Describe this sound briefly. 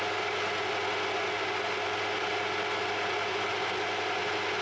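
Harrison M300 lathe's geared headstock running steadily under power, a whine made of several even tones, while a tool takes a turning cut along a bar of scrap metal.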